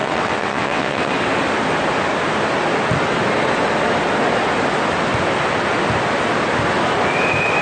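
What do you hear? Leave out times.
Steady, even rushing noise filling a large gym hall during a volleyball game.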